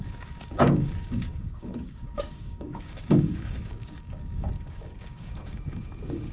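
Steady wind and water noise around a small open boat, with two sharp loud knocks, one about half a second in and another about three seconds in, and a few softer knocks between.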